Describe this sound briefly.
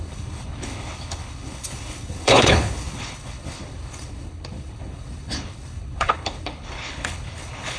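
Light clicks and metal clinks from a ratchet and hands working the Torx bolts of the engine's high-pressure fuel pump to take it off.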